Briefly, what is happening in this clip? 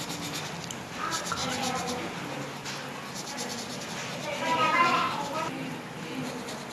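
Felt-tip marker scratching and rubbing across paper in repeated strokes while colouring in, with voices talking in the background at times.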